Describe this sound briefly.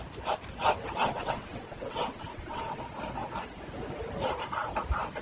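Wooden pencil sketching on notebook paper: faint, short scratchy strokes in quick irregular runs.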